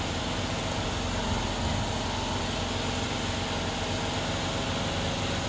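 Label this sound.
car engine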